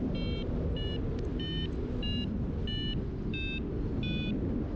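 A paragliding variometer beeping its climb tone: seven short beeps about two-thirds of a second apart, stopping near the end. Under them is a heavy rush of wind on the microphone.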